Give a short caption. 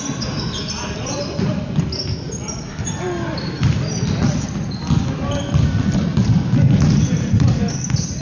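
Basketball bouncing on a hardwood gym floor during play, with repeated dribbling thuds and a few short high sneaker squeaks, amid voices echoing in the large hall.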